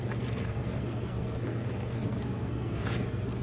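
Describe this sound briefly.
Pages of a softcover magazine being leafed through: a few light paper flicks and rustles, over a steady low hum.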